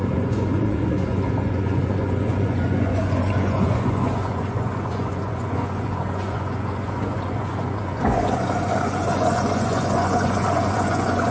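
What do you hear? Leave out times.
IFB Executive Plus 8.5 kg front-loading washing machine running a wash.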